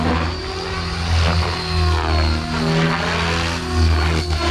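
Oxy5 electric RC helicopter flying aerobatics: its rotor blades whir with pitch rising and falling as it manoeuvres. It swells louder about three times as it passes and turns, over a faint steady high whine from the electric motor.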